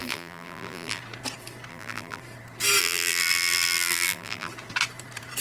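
Pen-style electric precision screwdriver running with a high whine for about a second and a half, driving a screw into a plastic camera mount on a drone canopy, with a shorter burst near the end. Before it, light clicks of the plastic mount being fitted by hand.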